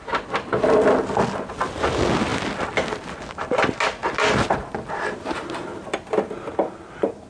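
Hand tools working on the mounting nuts and studs under a Porsche 911's front bumper to remove it: faint scattered metal clicks, taps and rustling, with two sharper clicks about four seconds in.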